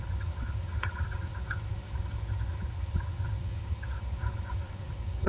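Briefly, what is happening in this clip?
Dull, irregular low thumps from a camera being carried by someone walking along a dirt and grass trail: footfalls and handling knocks, with a faint steady high hum behind them.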